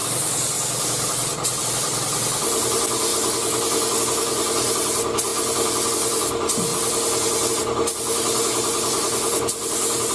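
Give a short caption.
Gravity-feed air spray gun hissing steadily as it sprays metallic base coat, over a steady mechanical hum.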